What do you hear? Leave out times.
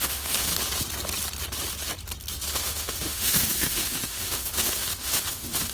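Aluminium foil crinkling and crackling irregularly as hands wrap, fold and press it around a leaf-wrapped chicken.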